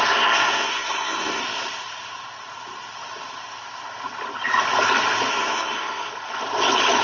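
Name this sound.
sea waves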